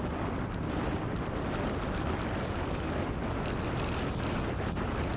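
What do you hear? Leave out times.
Steady, loud wind buffeting on the microphone of a bike rolling fast along a dirt trail, mixed with the rumble of the tyres and small scattered rattles.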